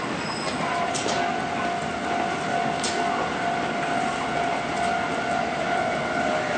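Kintetsu electric train approaching, its running noise rising slightly, with a steady high whine that sets in about a second in and a few sharp clicks.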